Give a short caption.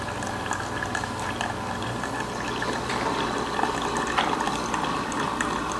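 Famiworths single-serve coffee maker brewing on its bold setting.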